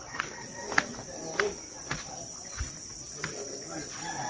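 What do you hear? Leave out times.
Footsteps on a concrete and stone path.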